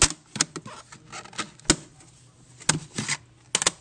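Plastic CD and DVD cases being handled, giving irregular sharp clicks and knocks as they are picked up and set against a wooden shelf, with rubbing between.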